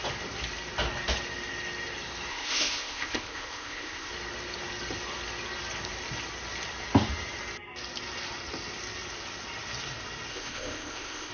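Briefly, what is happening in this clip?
Macaroni in a creamy minced-meat sauce sizzling in a frying pan as a silicone spatula stirs it, with a steady hiss and a few soft knocks and scrapes of the spatula against the pan.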